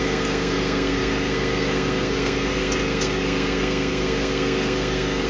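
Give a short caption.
Shop air compressor running steadily, an even mechanical drone. A few faint metallic clinks come from clutch plates being stacked onto the hub.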